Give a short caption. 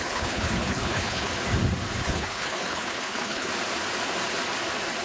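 Steady rush of a fast mountain river's whitewater rapids.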